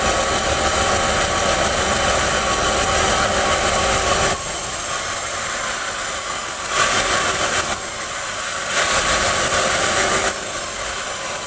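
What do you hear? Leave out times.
Band sawmill running steadily between cuts, its motor and blade giving a constant mechanical drone with steady high tones.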